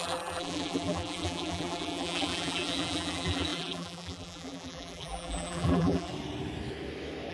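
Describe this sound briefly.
Heavy vehicle engine running with a steady low hum.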